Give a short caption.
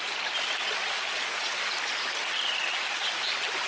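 A shallow creek babbling steadily over rocks and pebbles, a continuous rush of water with small splashes and trickles mixed in.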